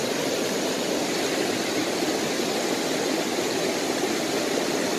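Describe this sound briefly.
Shallow rocky stream rushing over stones.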